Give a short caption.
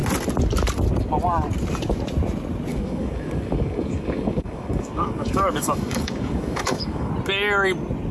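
Wind buffeting the camera microphone in a steady low rumble.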